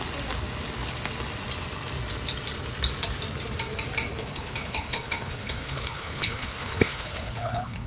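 Bullfrog pieces, lemongrass and vegetables frying in oil in a nonstick pan on a gas burner: a steady sizzle scattered with crackling pops.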